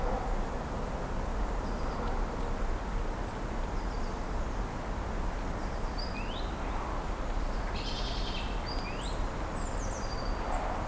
Terril du Martinet, Charleroi, België - Terril du Martinet
Birdsong and dog barking on the Terril du Martinet in Monceau-sur-Sambre, Charleroi
Charleroi, Belgium, 26 January